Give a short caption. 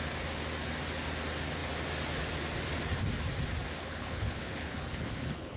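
River in flood, its fast brown floodwater rushing past as a steady, even rushing hiss.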